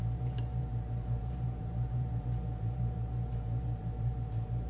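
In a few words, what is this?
hum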